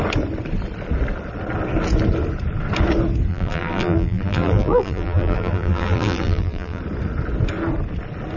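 Mountain bike rolling fast over a dirt trail: rumble of the tyres and wind buffeting the microphone, with scattered clicks and rattles from the bike. A short rising squeak comes about halfway through.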